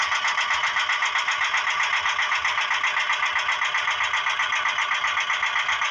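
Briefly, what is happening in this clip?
Village mill machinery running with a fast, even mechanical beat, played back through a feature phone's small speaker, so it sounds thin with no bass.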